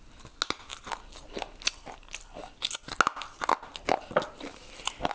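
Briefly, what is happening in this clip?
Pieces of slate bar being bitten and chewed right at a lapel microphone.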